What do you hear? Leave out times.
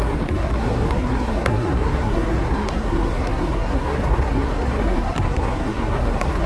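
Single-cylinder motorcycle engine running at speed, its pitch holding steady with no shifts or revving, under heavy wind rush on the microphone.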